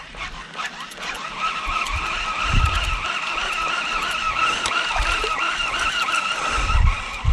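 Fishing reel being cranked to retrieve a lure, a steady whirring whine that starts about a second in and fades near the end, with a few low bumps of rod handling.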